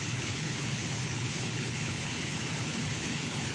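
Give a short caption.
Freight train of rail tank wagons rolling past: a loud, steady rumble of steel wheels on the rails that runs on without a break.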